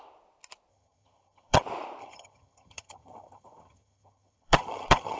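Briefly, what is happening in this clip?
Tanfoglio Stock 2 pistol firing strings of rapid shots, in quick pairs and bursts, each shot ringing out briefly.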